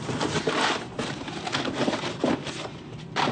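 A few scattered light knocks and clicks over a faint noisy background. Three stand out: one shortly after the start, one past the middle and one near the end.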